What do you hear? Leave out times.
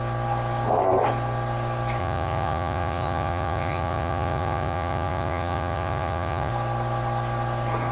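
Steady electrical mains hum.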